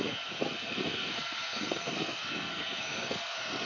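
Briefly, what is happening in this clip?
Boeing 737 twin jet engines running on the runway.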